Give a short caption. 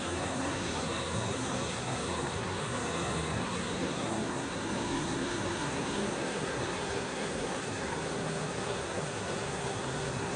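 Kubota M6040SU tractor's diesel engine running steadily under load while it pulls a rotary tiller through wet paddy mud.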